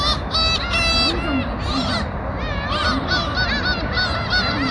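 A flock of waterbirds calling over one another, many short arched calls several a second, over a steady low rumble.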